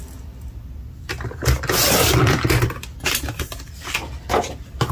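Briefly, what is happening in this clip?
Scrapbook paper being handled and cut into strips: a few sharp taps and clicks.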